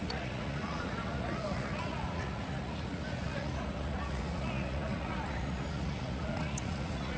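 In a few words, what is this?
air horn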